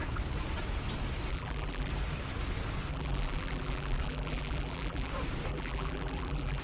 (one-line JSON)
{"title": "Zoo, garden, flamingos", "date": "2008-12-14 15:31:00", "description": "Even in the winter staying flamingos outside by the pool and singig together with ducks.", "latitude": "50.12", "longitude": "14.41", "altitude": "185", "timezone": "Europe/Prague"}